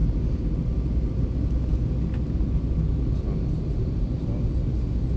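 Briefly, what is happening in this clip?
Steady, loud cabin noise of an Airbus A320 in flight: an even rumble of engines and airflow heard through the fuselage, with a faint steady hum on top.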